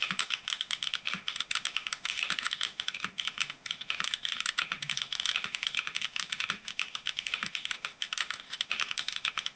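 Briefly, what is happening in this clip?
Continuous fast typing on an OTD 356 mini mechanical keyboard with an aluminium plate, vintage Cherry MX Black linear switches on lubed 55 g springs and DCS-profile keycaps.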